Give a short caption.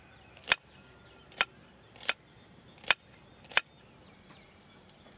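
A large kitchen knife chopping red onion on a thick wooden cutting board.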